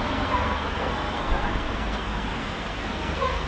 normal life frontier (A.Mainenti)